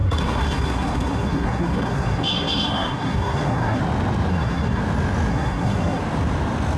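Steady city traffic noise as cars and vans drive past on a cobbled roundabout, with a short high-pitched beep about two and a half seconds in.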